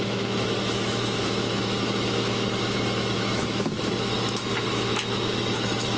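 Truck engine running steadily at idle, a low even drone, with a few sharp clanks about halfway through and again near the end as rigging is handled at the front of a car on the flatbed.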